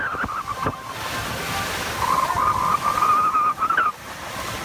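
Rushing water and wind as a motorboat moves through the sea, with a wavering high held tone for about two seconds in the middle.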